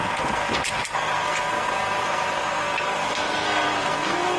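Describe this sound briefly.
Engine driving the hydraulics of a truck-mounted cattle hoof-trimming crush, running steadily.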